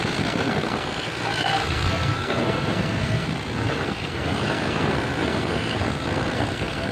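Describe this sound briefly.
Powertrac Euro 50 tractor's three-cylinder diesel engine running under heavy load as it hauls a fully loaded dual-tyre trolley through sand.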